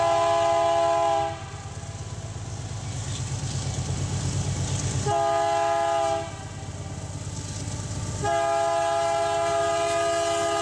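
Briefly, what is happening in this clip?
Air horn of the lead GE AC4400CW locomotive sounding the grade-crossing signal: two long blasts, a short one and a long one. Under it runs the low rumble of the diesel locomotives pulling a freight train up a grade as they approach.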